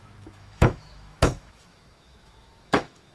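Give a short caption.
A heavy cleaver chopping chicken into pieces on a wooden chopping block.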